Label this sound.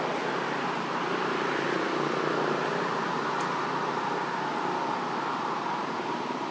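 ambient noise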